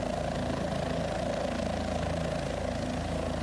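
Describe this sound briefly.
Light turbine helicopter running on the ground with its main rotor turning.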